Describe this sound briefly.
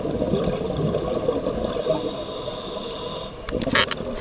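Scuba diver breathing through a regulator, heard underwater.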